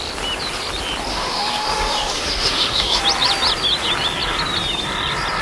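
Dawn chorus: many wild birds singing at once, a dense run of quick high chirps and trills busiest in the middle, with a few lower, steadier whistled notes beneath.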